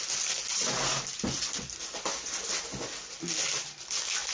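Plastic packaging of craft supplies crinkling and rustling as it is handled, in several uneven bursts.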